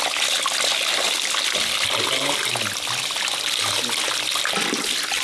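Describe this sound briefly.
Water running from an outdoor tap onto green onions in a plastic basket and splashing into a plastic basin below as they are rinsed by hand.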